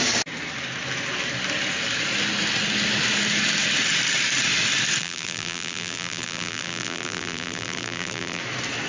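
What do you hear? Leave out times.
Model train running on the layout's track: a steady rolling rumble with a faint motor hum.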